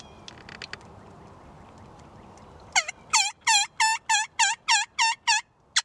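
Turkey yelping: a run of about nine loud, evenly spaced yelps, about three a second, starting about two and a half seconds in. A single sharp click follows.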